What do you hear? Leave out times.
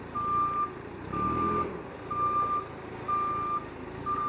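Toyota propane forklift's backup alarm beeping at an even pace over its running engine, which revs up in surges.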